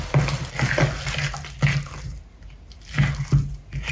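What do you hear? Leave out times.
A spoon stirring and pressing a thick, wet batter of shredded zucchini and flour in a plastic mixing bowl.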